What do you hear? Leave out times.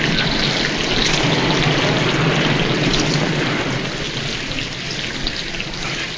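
Street background on an old film soundtrack: a steady hiss with scattered clicks.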